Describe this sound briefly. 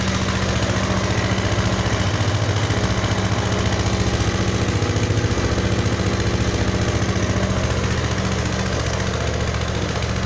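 Small Kisankraft petrol engine running steadily at a fast, even pulse, driving the vacuum pump of a single-bucket milking machine.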